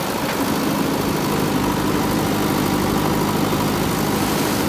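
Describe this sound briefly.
JCB 3DX Super backhoe loader's diesel engine running steadily as the backhoe arm digs. Its note dips and recovers a few times under the hydraulic load, with a steady higher whine above it.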